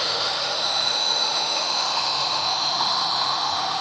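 HO-scale model diesel locomotive running: a steady mechanical drone with a high, even whine and a low hum.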